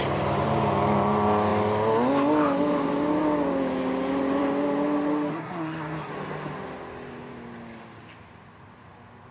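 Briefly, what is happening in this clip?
Track-day cars accelerating hard past on a race circuit, engines revving up and shifting gears. There are two loud passes.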